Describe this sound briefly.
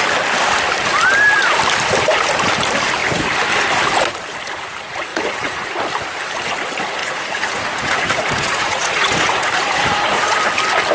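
Water splashing and trickling along a sailboat's hull as it sails, with many small knocks.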